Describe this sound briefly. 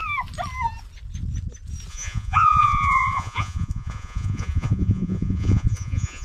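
A dog giving high-pitched whining cries, in runs of short calls that rise and fall.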